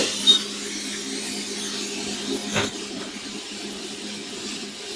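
Hot air rework station blowing steadily with its nozzle removed, set to a high 110-litre air flow: a constant rush of air with a low hum. A sharp knock right at the start and a light click about three seconds in.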